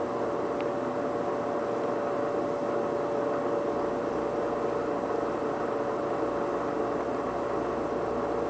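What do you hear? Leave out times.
Air conditioner and electric fan running together: a steady hum with one constant tone over an even whoosh.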